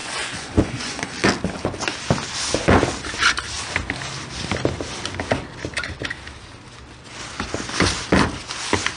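Plastic spring clamps and tools being handled against a work surface: scattered clicks and knocks, a few of them sharper and louder.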